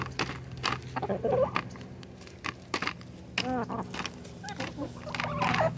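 Hens clucking softly while pecking at pie in a foil pie tin, their beaks tapping sharply and often on the food and foil. The calls grow louder a little before the end.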